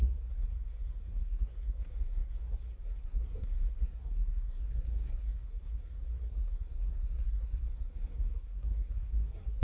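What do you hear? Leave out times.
Steady low rumble of a 4x4 driving on a sandy off-road track, heard from a hood-mounted camera, with wind buffeting the microphone over the engine and tyre noise.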